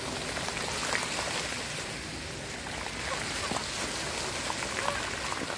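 Water from a dancing fountain's vertical jets and arcing jets spraying up and falling back into the pool: a steady splashing that sounds like heavy rain.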